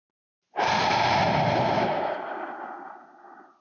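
A long, deep breath out through the mouth during a slow breathing exercise. It starts suddenly about a second in and fades away over about three seconds.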